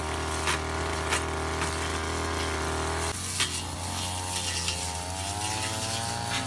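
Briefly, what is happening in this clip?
Ogawa backpack brush cutter's small two-stroke engine running at high speed while its blade thrashes through tall grass and brush, with a constant crackle of cut stems and debris.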